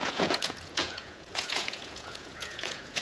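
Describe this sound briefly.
Footsteps crunching in snow and brush with twigs snapping, as a disc golfer shifts and throws. Scattered short crackles.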